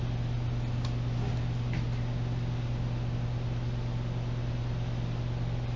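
Large shop drum fan running with a steady low hum. A couple of light clicks from parts being handled about a half and one and a half seconds in.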